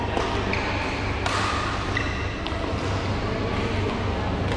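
Badminton rackets striking a shuttlecock during a rally: sharp, irregular hits, several with a short ringing ping from the strings, over a steady low hum.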